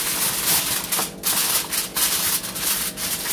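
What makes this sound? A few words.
aluminum foil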